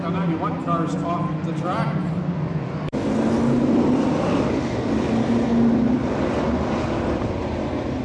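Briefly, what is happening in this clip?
A pack of winged sprint cars' V8 engines running hard and passing in a loud, rising and falling wall of sound.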